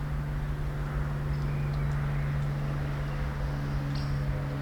Van Stolkpark en Scheveningse Bosjes, Scheveningen, Nederland - "Ver-Hüell bank"
I was standing in front of the "Ver-Hüell bank" in my lunchbreak and recorded the distant traffic and birds.
Scheveningen, The Netherlands, 12 June 2012